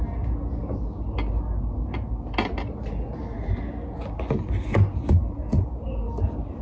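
Tarot cards being handled and laid down on a glass tabletop: scattered light clicks and taps, the sharpest about four and a half seconds in.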